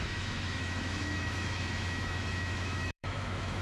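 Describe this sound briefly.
Steady machinery noise on an airport apron beside a parked airliner: a constant low engine hum with steady high whining tones.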